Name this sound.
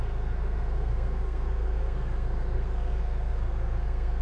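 boat engine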